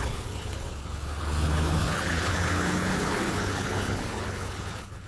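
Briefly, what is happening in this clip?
Harley-Davidson Sportster 883's air-cooled V-twin idling at a standstill in wet city traffic, with the steady noise of surrounding vehicles.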